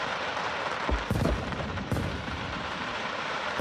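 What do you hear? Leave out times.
Aerial firework shells bursting.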